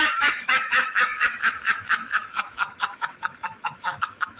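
High-pitched laughter in a rapid string of short staccato bursts, about six or seven a second, that gradually slow and fade away toward the end.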